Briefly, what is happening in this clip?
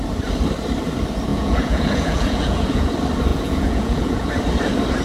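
Low, steady rumble of a diesel-hauled passenger train running behind D9E-211, a D9E diesel-electric locomotive.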